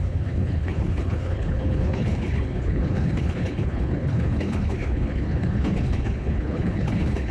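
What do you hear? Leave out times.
Norfolk Southern oil train approaching and passing. The diesel locomotives' rumble builds.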